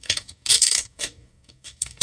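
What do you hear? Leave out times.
A Surface Type Cover box being opened and its packaging handled: an uneven run of clicks, taps and scrapes.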